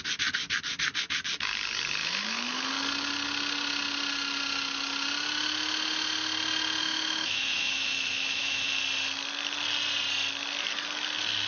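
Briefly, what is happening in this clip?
Quick hand strokes of a steel blade on sandpaper.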